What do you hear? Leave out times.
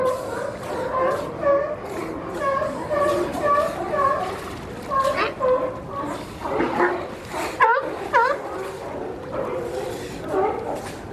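A group of California sea lions barking, many short calls overlapping and repeating, over a steady low background rush.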